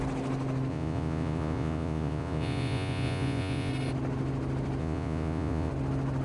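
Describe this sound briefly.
Helicopter in flight: steady rotor chop over a droning engine hum.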